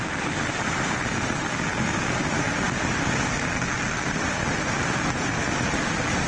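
Huge firecracker string (pagara) going off: thousands of firecrackers crackling so fast that they merge into a loud, steady rattling din. The sharpest, highest part of the noise eases slightly near the end.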